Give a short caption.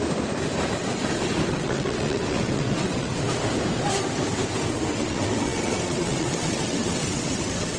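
Freight train of tank cars and covered hoppers rolling past close by, a steady loud rumble with the wheels clicking over the rail joints.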